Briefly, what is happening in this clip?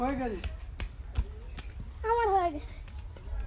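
Children's high-pitched voices shouting and calling out to each other in an outdoor game.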